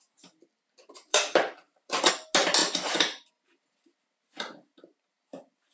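Small metal parts being handled: a sharp clink, then a few longer scraping, rattling strokes, and a few short knocks near the end.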